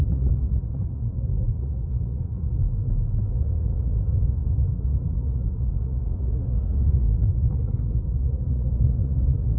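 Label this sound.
car interior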